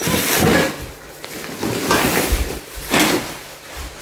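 Bubble-wrapped cardboard box being handled and shifted on a tiled floor: three separate scraping, rustling swishes, the loudest under a second in.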